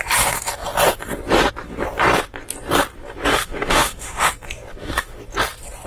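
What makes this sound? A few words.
ice chewing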